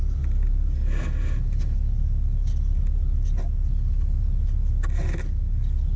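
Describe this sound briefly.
A steady low rumble, with short scrapes and rustles now and then as a toothed timing belt is worked by hand onto the cam sprocket and pulleys.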